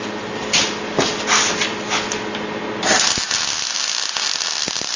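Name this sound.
welder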